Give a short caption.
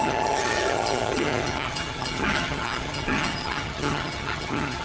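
A steam locomotive's chime whistle blowing a chord of several notes in a few long blasts.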